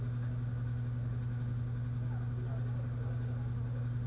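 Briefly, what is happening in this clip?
Loud steady low hum, unchanging, with a fainter tone an octave above it. Faint distant voices come and go underneath.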